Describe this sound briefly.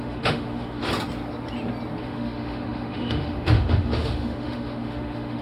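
Steady low hum of a stationary JR Kyushu 813 series electric train, heard from inside its driver's cab.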